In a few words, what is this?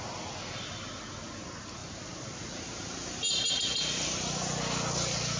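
traffic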